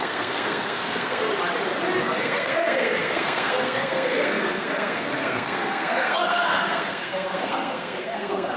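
Indoor swimming-pool ambience: a steady wash of water noise with indistinct voices echoing around the hall, the voices loudest about six and a half seconds in.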